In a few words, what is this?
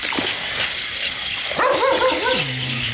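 frog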